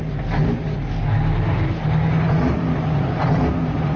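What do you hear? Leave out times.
Detroit Diesel 8V92TA two-stroke V8 diesel, blown and turbocharged, revved hard while warm.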